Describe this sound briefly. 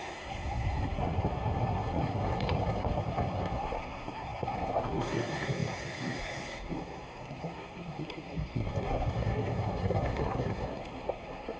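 Scuba diver breathing through a regulator underwater.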